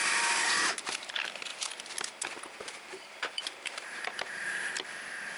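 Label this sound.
milling machine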